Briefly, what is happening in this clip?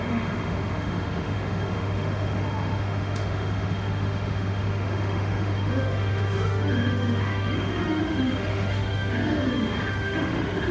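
Shinkansen train at a platform during the uncoupling of its two sets.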